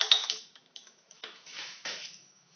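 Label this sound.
clicking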